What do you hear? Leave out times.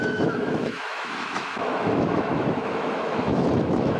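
Narrow-gauge Rhaetian Railway train heard from an open observation car: steady running noise of the wheels on the rails, with wind.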